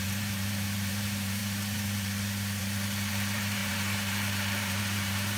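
Pork belly cubes sizzling in a hot wok as vinegar is poured in, with a steady low hum underneath. The sizzle grows a little louder about three seconds in.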